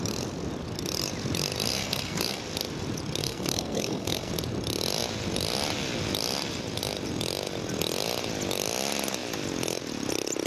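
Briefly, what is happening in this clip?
Giant-scale RC Spitfire's DLE 35cc single-cylinder two-stroke petrol engine running at low throttle as the model lands and rolls on grass.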